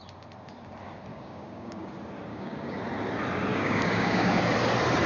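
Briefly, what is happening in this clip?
A Freightliner Cascadia semi-truck pulling a flatbed trailer of lumber drives past.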